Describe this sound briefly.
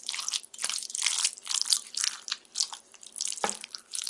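A wooden spoon stirring and scraping egg tartar sauce in a glass bowl, with scattered clicks against the glass.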